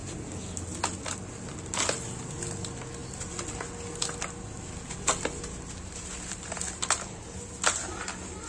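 Dry, gritty, dusty soil mixed with small pebbles being crumbled in a gloved hand, the grains trickling and falling back onto the heap with a steady grainy hiss. Sharp crunches and crackles come now and then, several in quick succession near the end.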